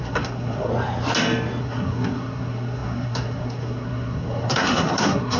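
Thin sheet-metal shield cover of a flat-screen TV being lifted and shifted by hand: a sharp metallic click about a second in, then a cluster of clanks and scrapes near the end.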